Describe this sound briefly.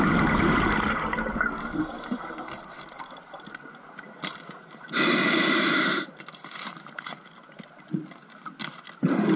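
Scuba diver breathing through a regulator underwater.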